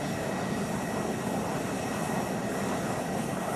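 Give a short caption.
Twin General Electric TF34 turbofan engines of A-10 Thunderbolt II jets running at taxi power: a steady, unchanging rush of jet noise with a thin high whine held at one pitch.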